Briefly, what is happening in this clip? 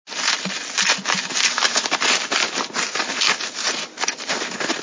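Packaging being rustled and crinkled by hand while a parcel is unpacked, with many small clicks and taps.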